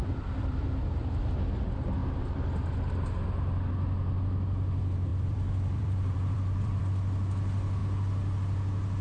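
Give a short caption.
1986 Chevy C30 dually's 6.0-liter LS V8 pulling the truck along the road, heard from inside the cab as a steady low drone. Its exhaust runs only to the mufflers with no tailpipes, so it runs louder than normal.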